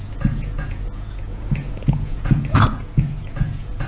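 Dry-erase marker squeaking on a whiteboard in a series of short strokes as words are written.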